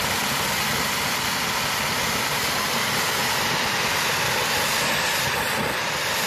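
Desi anar (flowerpot firework) burning under a stainless steel glass, its jet of sparks and flame spraying up through the glass with a steady rushing hiss.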